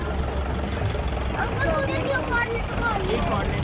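Steady low rumble of street traffic and vehicle engines, with indistinct voices of people nearby.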